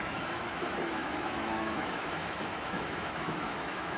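Steady rumbling background noise of a livestock yard, with no distinct knocks or calls standing out.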